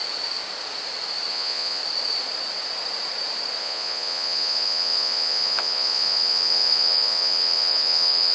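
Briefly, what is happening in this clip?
Insects singing.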